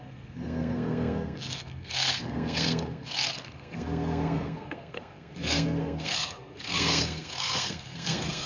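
Small electric drive motor and geared drivetrain of a homemade RC 6x6 truck whining in stop-start spurts as it drives, with louder noisy bursts from the wheels over rough concrete and gravel.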